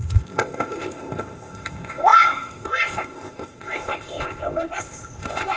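Young children's voices: short, high-pitched calls and exclamations, the loudest about two seconds in.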